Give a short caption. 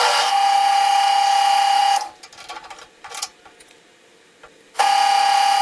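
Drill press motor running with a steady whine in three separate runs, starting and stopping, as bits cut holes through a steel tube held in a vise. The long middle run, with a step drill, carries rougher cutting noise and a couple of sharp squeaks; between runs there are small clicks and knocks of the metal being handled.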